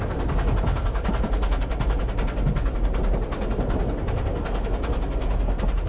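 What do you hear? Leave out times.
Narrow-gauge steam railway train heard from an open carriage, running steadily along the track with the rumble and clatter of wheels on rails.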